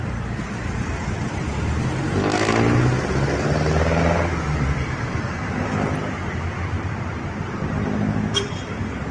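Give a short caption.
Street traffic noise: a steady background of vehicles on the road.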